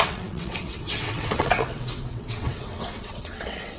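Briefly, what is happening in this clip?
Pages of a large softcover picture book being turned and handled: a few faint paper rustles and soft taps over a low room hum.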